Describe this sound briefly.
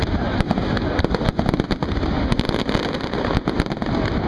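Fireworks display in a dense barrage: shell bursts and crackling.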